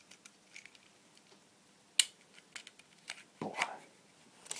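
Small plastic clicks and brief rustles from loading candy tablets into a PEZ dispenser's spring-loaded stem, with one sharp click about two seconds in.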